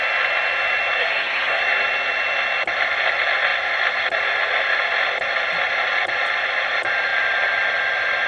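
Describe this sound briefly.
Steady static hiss from the speaker of a Realistic Navaho TRC-490 CB radio, receiving on lower sideband while the channel knob is stepped down through empty channels.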